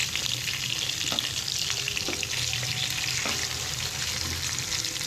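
Marinated fish pieces sizzling and crackling steadily in shallow cooking oil in a non-stick pan, with a few light knocks of a fork as the pieces are turned.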